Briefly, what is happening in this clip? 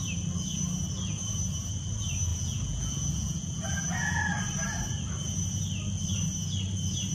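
Outdoor countryside ambience.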